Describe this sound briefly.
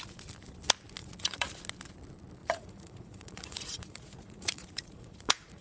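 Small campfire of dry sticks crackling, with irregular sharp pops over a low steady rush of flame.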